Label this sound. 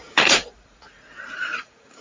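ink pad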